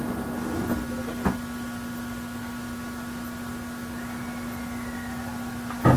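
Inside a JR East E353 series electric train's motor car standing at the platform: a steady electrical hum from the car's equipment. A sharp knock comes about a second in and a louder thump near the end, just as the train is due to pull out.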